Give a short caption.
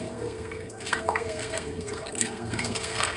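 Water heating in an open aluminium pot on a gas stove.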